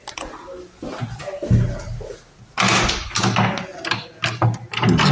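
Door being handled and pushed open: faint shuffling, a thud, then from about three seconds in a quick run of knocks and rattles.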